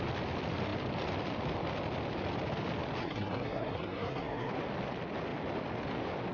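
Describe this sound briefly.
Heavy wind buffeting a phone's microphone while riding a 70cc motorcycle.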